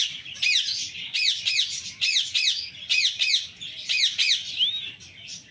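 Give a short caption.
Indian ringneck parakeet calling: runs of rapid, high-pitched squawks with short breaks between them.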